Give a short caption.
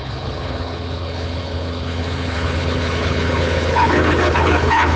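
Heavy trucks passing on a motorway.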